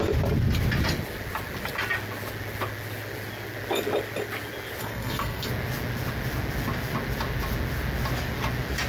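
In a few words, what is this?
engine block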